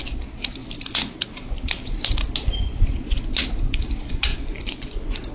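Plastic infinity cube, a fidget toy of hinged blocks without magnets, folded and flipped in the hands: irregular sharp clicks and clacks as the blocks snap against each other, several a second, over a soft handling rumble.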